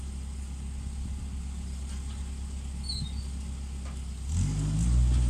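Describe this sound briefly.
Bobcat skid-steer loader's diesel engine running.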